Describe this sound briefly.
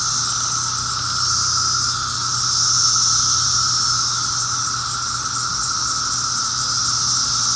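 Chorus of Brood X periodical cicadas.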